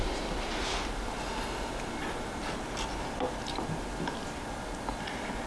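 A few faint, sharp clicks and taps against quiet room tone as a Noctua thermal paste syringe is handled and pressed over the CPU to lay down a drop of paste; the sharpest click comes about three seconds in.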